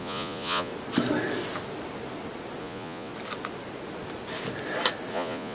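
Several faint, short snips of small fly-tying scissors, spread out with pauses, cutting slips from mallard primary wing feathers.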